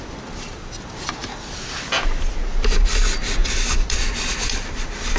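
Handling noise from a handheld camera being moved: a few faint ticks, then from about one and a half seconds in, rubbing with sharp knocks and a low rumble.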